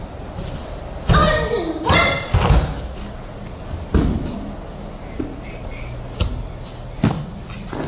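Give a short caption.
Children jumping and landing barefoot on foam plyo boxes and gym mats.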